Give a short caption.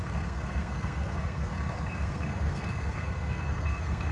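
BNSF diesel-electric freight locomotive rumbling steadily as it creeps toward the listener at low speed, with a faint high tone pulsing on and off above the rumble.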